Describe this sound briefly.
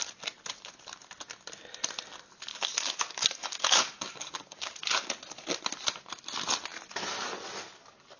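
Baseball card pack's wrapper being torn open and crinkled by hand.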